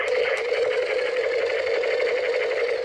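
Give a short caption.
A few short plastic clicks.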